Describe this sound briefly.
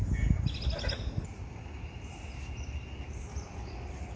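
Outdoor ambience.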